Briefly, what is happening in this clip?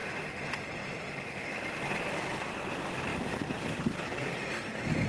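Inline skate wheels rolling over an asphalt road: a steady, rough rumble of the wheels on the surface.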